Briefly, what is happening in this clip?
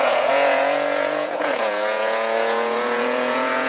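Hillclimb race cars accelerating hard up a twisting mountain road. Engine pitch climbs steeply through each gear and drops sharply at each upshift, many times over, as one car passes and the next arrives. Tyres squeal at times in the hairpins.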